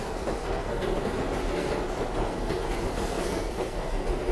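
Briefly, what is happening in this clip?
An R62A subway train pulls out of the station and runs past close by: a steady rumble of the cars with wheels clicking over the rail joints.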